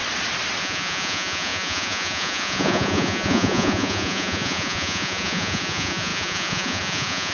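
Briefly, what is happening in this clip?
Steady rain falling on a flagstone patio and the trees around it during a thunderstorm. Thunder rumbles faintly a couple of times.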